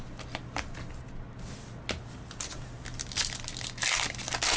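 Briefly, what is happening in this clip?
A trading-card pack wrapper crinkling and being torn open.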